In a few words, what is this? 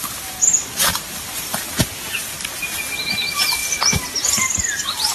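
birds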